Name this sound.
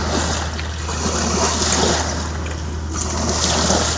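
waves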